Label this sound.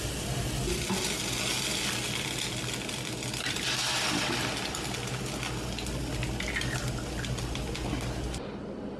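frying pan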